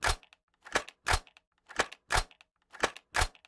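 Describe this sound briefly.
Rifle being cocked: a short run of sharp metallic clicks from the action being worked, repeated over and over at an even pace with only brief gaps between.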